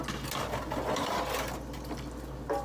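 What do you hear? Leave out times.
Scattered light clinks and taps of dishes and utensils being handled.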